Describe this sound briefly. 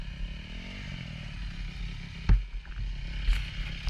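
250 cc enduro motorcycle engines revving hard in surges under load on a steep dirt climb, with scattered knocks and clatter.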